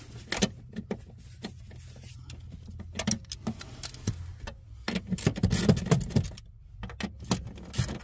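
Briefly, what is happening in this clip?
Ratchet wrench on a socket extension clicking in irregular bursts as it loosens the 10 mm bolts holding a clutch pedal bracket, with metal-on-metal clinks from the tool and bracket.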